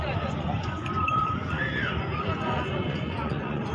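Goats bleating close by, with people talking in the background.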